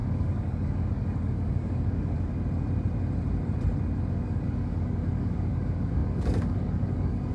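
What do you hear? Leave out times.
City bus cruising at steady speed on a highway, heard inside the passenger cabin: a loud, steady drone of engine and tyre noise.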